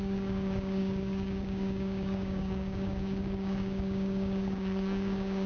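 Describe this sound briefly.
Stingray 500 collective-pitch quadcopter's motor and rotors droning at a steady pitch in flight, heard close up from on board.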